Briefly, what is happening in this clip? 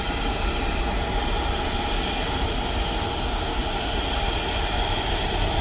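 Boeing 737-800's CFM56-7B turbofan engines running as the airliner rolls along the runway after landing: a steady jet rush with a high whine held over it.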